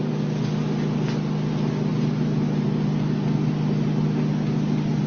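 A steady low mechanical hum, unchanging throughout, over a faint even hiss of pancake batter cooking in an oiled stainless steel pan.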